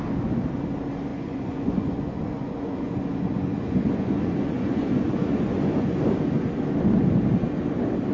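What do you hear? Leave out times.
Motorbike engine running steadily while riding, with wind rushing over the microphone.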